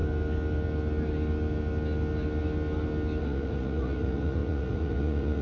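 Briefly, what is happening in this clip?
Boeing 737-700's CFM56-7B jet engines running steadily: a constant low rumble with several fixed whining tones above it, neither spooling up nor down.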